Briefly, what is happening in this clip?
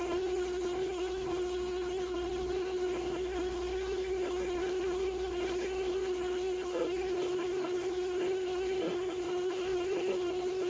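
Pneumatic air scribe buzzing steadily at one pitch as its needle stylus chips shale matrix away from fossil fish teeth.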